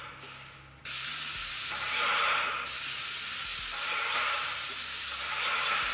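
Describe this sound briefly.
Airless spray gun of a Dino Power 6555 sprayer spraying onto a wall.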